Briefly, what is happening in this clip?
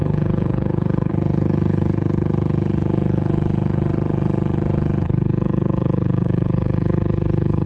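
Steady hum with many evenly spaced overtones that runs unchanged across the picture cuts, the noise of a soundtrack that carries no live sound.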